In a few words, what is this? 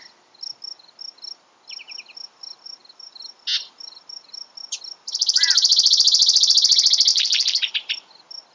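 chipping sparrow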